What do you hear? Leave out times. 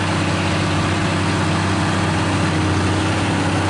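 Versatile 2180 tractor's diesel engine running steadily while it pulls a four-row potato digger through the field.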